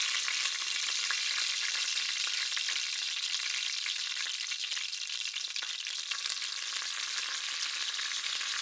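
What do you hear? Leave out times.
Tadka being tempered: whole spices and fresh curry leaves sizzling and crackling in hot oil in an aluminium pressure cooker, stirred with a wooden spoon.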